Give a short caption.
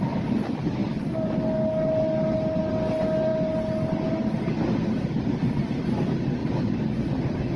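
Train running along the track, heard from aboard: a steady rumble of wheels and carriages.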